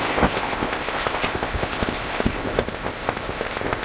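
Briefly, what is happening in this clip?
Heavy downpour of tropical rain, a steady hiss of rain falling on wet ground and surfaces with scattered individual drops.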